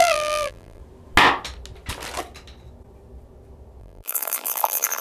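A paper party blower tooted once, a short note that dips in pitch and then holds, followed about a second later by a single loud sharp crack. From about four seconds in, a felt-tip marker scratches and squeaks across notepad paper.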